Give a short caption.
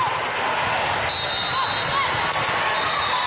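Volleyball gym din: ball contacts and bounces, short sneaker squeaks on the court floor, and long high whistle blasts from nearby courts, over steady crowd chatter in a large echoing hall.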